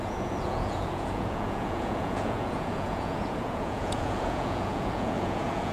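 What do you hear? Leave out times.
Small diesel shunting switcher running with a steady rumble as it slowly moves a railcar along the yard track.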